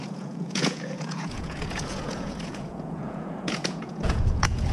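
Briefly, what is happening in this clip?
Pruning saws cutting dead American elm branches, with dead wood cracking and snapping at irregular intervals.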